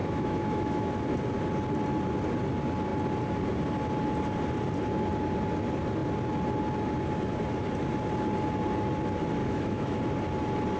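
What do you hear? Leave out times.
Boeing 787-8 cabin noise in flight: a steady rush of airflow and Rolls-Royce Trent 1000 engines, with a clear whine held on one pitch.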